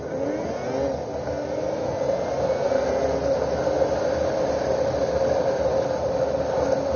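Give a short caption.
Car on the move.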